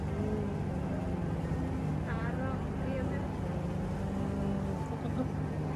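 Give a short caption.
Supermarket ambience: a steady low hum with faint background voices.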